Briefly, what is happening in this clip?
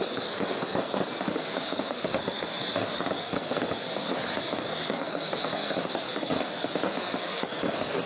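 Aerial fireworks display: a dense, unbroken barrage of bangs and crackling from bursting shells and rising tails.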